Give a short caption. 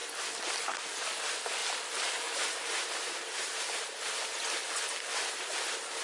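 Surf washing on a sandy beach as a steady hiss.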